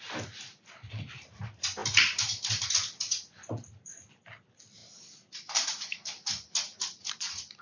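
A pet dog making small noises in the room, with scratchy sounds throughout and a thin high whine about halfway through. A gold gel pen scratches on paper in between.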